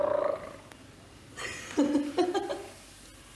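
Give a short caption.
A woman's wordless vocal sounds.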